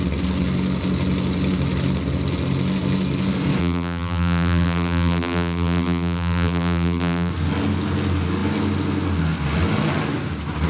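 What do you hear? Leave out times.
Corvette drift car's engine running, steady throughout.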